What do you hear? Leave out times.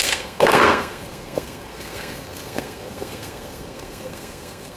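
Manual heavy-duty staple gun firing staples through upholstery fabric into a seat base: about ten sharp snaps in short clusters, with quiet pauses between while the fabric is pulled taut.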